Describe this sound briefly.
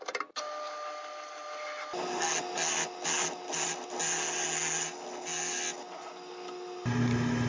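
Drill press running with a Forstner bit boring a round hinge-cup hole in plywood: a steady motor whine, broken by rough bursts of cutting as the bit is fed into the wood.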